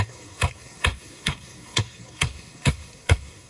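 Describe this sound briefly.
Hammer nailing wooden gate poles together.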